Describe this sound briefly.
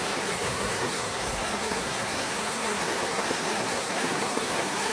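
Water rushing steadily through a breach in a beaver dam, the pond draining out through the gap in white rapids.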